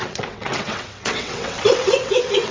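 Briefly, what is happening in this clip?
Plastic shopping bag rustling and crinkling as a small dog tugs and drags it over a wooden floor.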